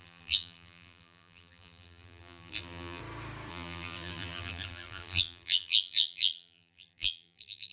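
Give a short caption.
Caged songbird, kept as a kecial kombo, singing in clusters of sharp, high chirps and quick trills.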